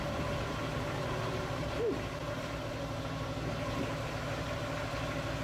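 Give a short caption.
1996 Ford Mustang engine idling steadily while it warms up after the cooling system has been bled.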